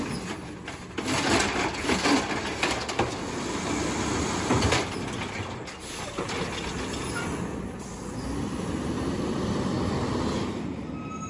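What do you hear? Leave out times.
Natural-gas automated side-loader garbage truck working its hydraulic arm: the engine and hydraulic pump whine rises and falls in pitch several times as carts are lifted and dumped. Sharp clanks of the carts and arm, and hisses from the air brakes, come and go over the running engine.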